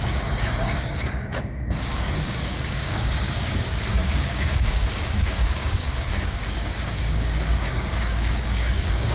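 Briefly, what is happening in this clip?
Airless paint spray gun with a 310 fine-finish tip spraying in a steady high hiss.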